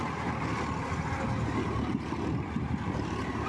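Massey Ferguson 5245 DI tractor's three-cylinder diesel engine running hard under heavy load, pulling a fully loaded trolley, with a steady, loud note throughout.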